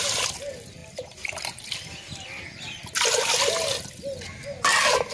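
Water poured in a stream into an earthenware cooking pot, splashing in the pot until the pour ends about half a second in. A second spell of splashing comes about three seconds in, and a short, loud knock or clatter comes near the end.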